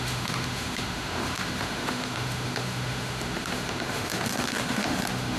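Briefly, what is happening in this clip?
A crinkly foil snack bag crackling in small irregular clicks as it is handled.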